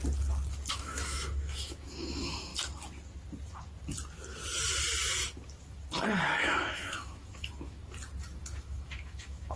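Close-miked eating: chewing green papaya salad with small wet mouth clicks. There are two louder breathy sounds in the middle, a hiss a little before halfway and a sharper breath just after.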